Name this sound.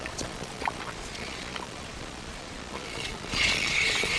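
fishing reel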